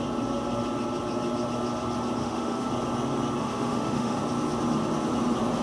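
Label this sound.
electric motor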